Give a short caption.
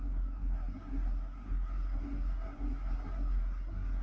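Cab of a Class 186 TRAXX electric locomotive running light engine. A steady low rumble from the running gear carries a constant hum and a steady high whine from the locomotive's electrical equipment.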